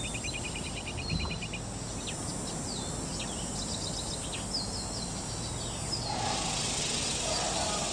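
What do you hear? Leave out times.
Woodland ambience with several small birds singing: rows of short, quick chirps and a buzzy trill.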